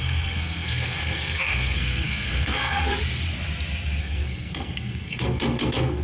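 Oil sizzling softly in a kadhai while a perforated steel skimmer scrapes along the pan, scooping out fried onion rings. Several sharp metal-on-metal scrapes and clinks come near the end.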